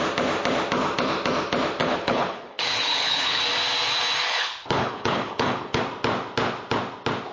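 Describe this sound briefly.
A cordless drill runs steadily with a high whine as it pre-drills angled pilot holes in hardwood floor strips.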